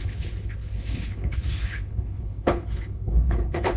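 A screwdriver turning out the screws on the sheet-metal case of a hot-air rework station, giving a few small clicks, taps and scrapes, several close together near the end. A low steady hum runs underneath.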